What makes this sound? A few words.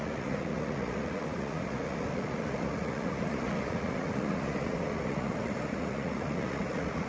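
ocean waves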